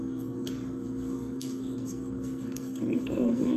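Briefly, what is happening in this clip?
Steady low electrical hum with faint scattered ticks and rubbing as an alcohol pad is wiped around a freshly placed insulin pump infusion site on the skin.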